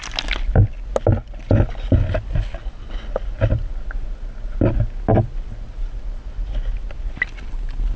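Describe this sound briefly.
Water sloshing and gurgling against a submerged GoPro's waterproof housing, muffled, with many irregular knocks and bumps as the camera is moved about among underwater weeds.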